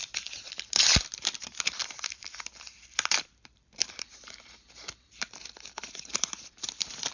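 A foil trading-card pack wrapper (Topps Heritage baseball) being torn open by hand and crinkling. There are two loud rips, about a second in and again near the middle, with rustling and crinkling of the wrapper between and after them.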